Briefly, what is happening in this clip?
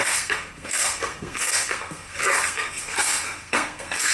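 Pink slime kneaded and pressed by hand.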